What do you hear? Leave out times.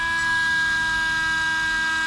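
Small electric cooling fan on the RC truck's motor heat sink running: a steady whine made of several held tones that does not change.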